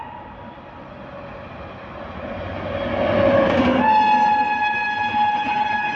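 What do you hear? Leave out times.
WAP-7 electric locomotive horn sounding a short blast.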